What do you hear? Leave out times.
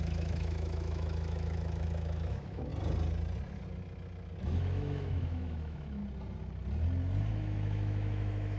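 Liebherr L508 Compact wheel loader's diesel engine running.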